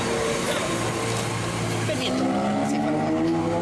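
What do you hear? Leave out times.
Sports car engines accelerating past.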